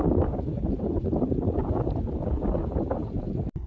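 Wind buffeting the microphone outdoors: an uneven, gusting low rumble with no steady tone, broken by a sudden brief dropout near the end.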